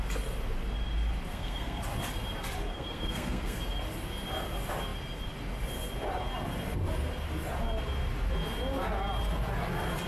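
Busy market background: a steady low rumble with people talking nearby, a faint steady high tone, and a knock about six and a half seconds in.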